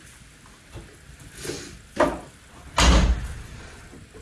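Front-loading washing machine door pushed shut, latching with one loud thud about three seconds in, after two lighter clunks.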